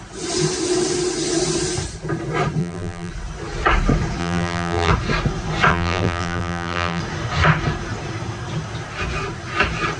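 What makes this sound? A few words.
knife chopping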